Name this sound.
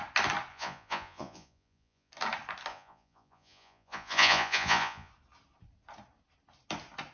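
dog puzzle toy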